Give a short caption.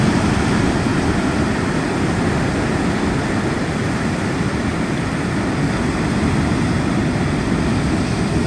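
Sea surf breaking and washing up a sandy beach: a steady low rushing of waves that slowly swells and eases.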